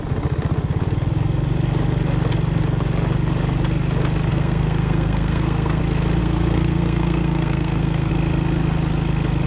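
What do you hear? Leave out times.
A small engine running steadily at a constant speed.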